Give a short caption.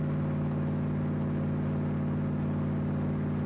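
Cobra roadster's V8 engine running steadily at highway cruise, its pitch holding level over a haze of wind and road noise.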